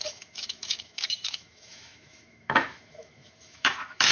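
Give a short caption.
A stainless steel and aluminium moka pot tamper being taken apart by hand: irregular metallic clicks and clinks as its threaded layers are unscrewed and the rings are set down on a wooden table.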